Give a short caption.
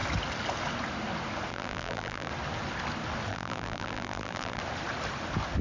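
River water running steadily over a shallow, rocky riffle.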